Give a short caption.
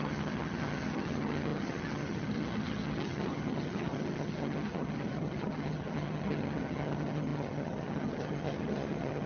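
Passenger train coaches running along the track, heard from an open carriage window: a steady rumble and rush of wheels on rail and passing air.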